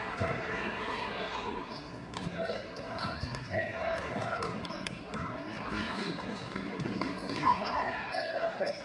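Basketball bouncing on a gym floor as players dribble, with short knocks scattered throughout, amid shouting voices in a gymnasium.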